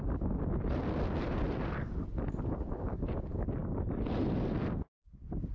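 Wind buffeting a camera microphone in a low, rumbling roar, with scattered scuffs and knocks from climbing over rock. The sound drops out completely for a moment about four and a half seconds in, then the wind resumes.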